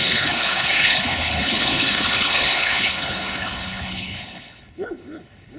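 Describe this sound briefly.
Diesel train running by.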